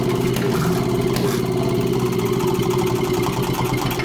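Wisconsin two-cylinder air-cooled engine running at a steady speed, its pitch not changing, with a few sharp clicks over it.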